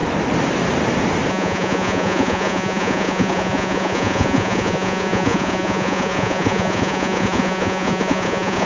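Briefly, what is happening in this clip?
River water rushing through open sluice gates: a steady, even roar of falling water that does not change.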